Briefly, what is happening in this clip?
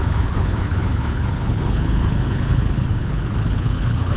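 Steady heavy rumble of wind on the microphone and road noise while riding through motorbike and car traffic.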